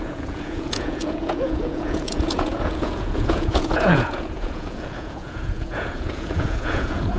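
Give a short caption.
Mountain bike riding fast down a dirt trail.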